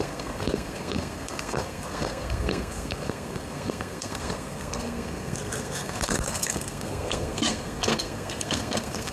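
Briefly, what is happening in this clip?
Close-miked crunching of a fired-clay kulhad cup being bitten and chewed: irregular sharp cracks of brittle clay between the teeth.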